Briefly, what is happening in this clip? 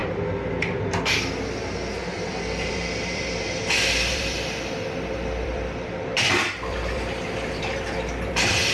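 M7 electric rail car running, heard from inside its small restroom.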